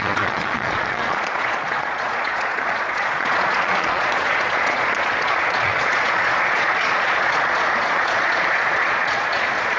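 Large audience applauding: many hands clapping together, starting suddenly and holding steady.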